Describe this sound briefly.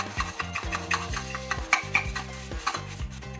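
Stiff bottle brush scrubbing the inside of a stainless steel mug, quick repeated scratchy strokes against the metal wall and bottom, working tea stains off.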